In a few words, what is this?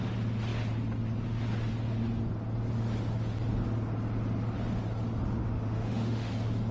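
outboard motor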